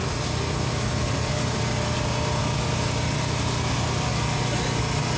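A small engine running steadily, an unbroken drone that holds the same level throughout.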